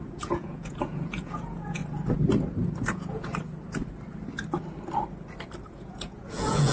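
Close-miked mouth sounds of a person eating rice and pork curry by hand: chewing with repeated wet smacks and clicks. Near the end there is a louder, wet hissing sound about a second long.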